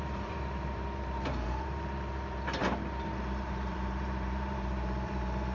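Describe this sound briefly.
Hitachi EX160LC hydraulic excavator running as its boom, arm and bucket are worked: a steady engine hum under a high whine that dips briefly several times, with occasional sharp clunks.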